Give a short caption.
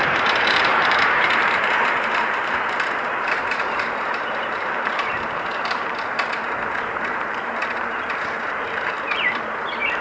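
Steady rolling noise of a bicycle on a paved trail, tyre hum and wind, with a few light clicks.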